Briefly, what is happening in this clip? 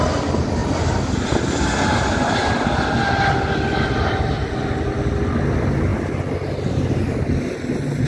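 Twin jet engines of an Airbus A320-family airliner at takeoff power during its takeoff roll: a steady rumble with a few faint tones slowly falling in pitch as it passes.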